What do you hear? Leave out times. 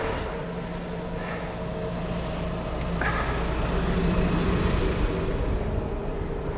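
Tractor fitted with a hedge-cutting arm running with a steady engine hum, growing louder as the bike nears and passes it.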